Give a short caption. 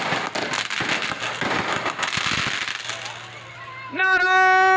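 Aerial fireworks crackling and popping in quick, irregular bursts, with voices underneath.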